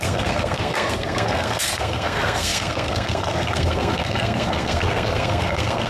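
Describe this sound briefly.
Thick chicken stew simmering in a metal pot, a steady bubbling hiss.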